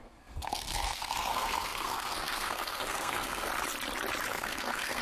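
Steady rushing noise of running or pouring water. It sets in about half a second in and holds steady and loud.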